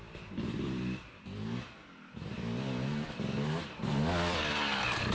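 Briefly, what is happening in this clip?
Yamaha YZ250 two-stroke dirt bike engine revving hard, its pitch climbing and dropping again and again as the throttle is worked through the gears.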